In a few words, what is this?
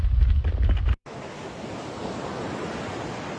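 wind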